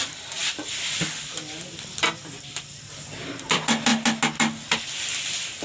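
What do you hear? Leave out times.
Oil heating in a wok over a crackling wood fire, with a faint sizzle and scattered sharp pops.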